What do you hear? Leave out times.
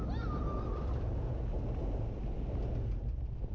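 Wind buffeting the microphone over the steady low rumble of a water-coaster boat running along its steel track.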